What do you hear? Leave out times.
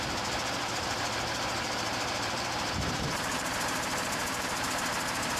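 Large truck engine idling steadily, a loud continuous rumble with hiss over it.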